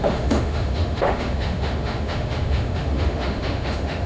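Cloth garment being lifted out of a cardboard box and unfolded by hand: a few short rustles and handling knocks in the first second or so, then a faint quick scratching at about five strokes a second.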